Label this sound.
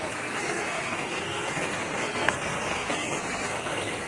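rain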